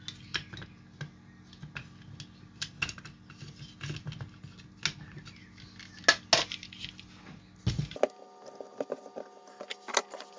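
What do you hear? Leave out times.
Small clicks and taps of a circuit board being turned in a PCB holder and a soldering iron being handled, over a steady electrical hum.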